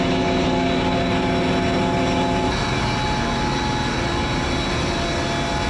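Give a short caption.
A John Deere combine's diesel engine running steadily, with a constant hum and whine over its rumble.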